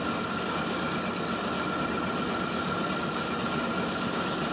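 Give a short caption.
Vibratory pile hammer driving steel sheet piles: a steady, dense mechanical rattle and buzz with a constant high whine.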